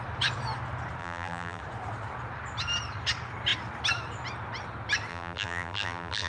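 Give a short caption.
Birds calling.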